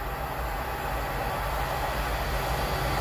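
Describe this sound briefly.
Class 66 diesel locomotive approaching at the head of a container freight train, the low drone of its two-stroke V12 engine growing steadily louder.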